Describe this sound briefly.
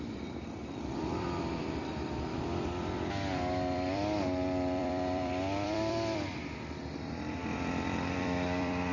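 Small engine of a homemade grass-cutting machine running continuously, its pitch rising and falling again and again as it is revved.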